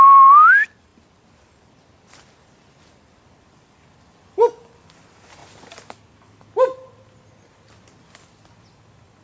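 A person whistles once, loudly: a held note that steps up in pitch at the end. About four and six seconds later come two short, sharp calls, each with a brief ringing tail.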